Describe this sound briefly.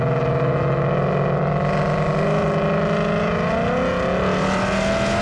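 Supercharged 2020 Mustang GT's 5.0 V8 (ESS G3X supercharger, headers, X-pipe) at full throttle, its pitch climbing and dropping back with each upshift as it pulls hard. There is heavy wind rush on the microphone.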